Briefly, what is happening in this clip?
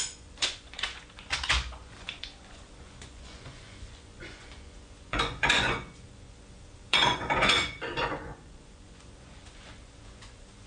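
Kitchen utensils and dishes handled on a countertop during food prep: irregular clinks, knocks and short clatters, with a faint steady hum underneath.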